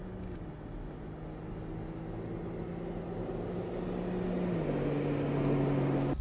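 Mercedes-AMG GT's twin-turbo V8 running at speed as the car passes. The engine note steps down in pitch twice and grows louder as the car nears, then cuts abruptly about six seconds in to a lower, rumbling engine sound.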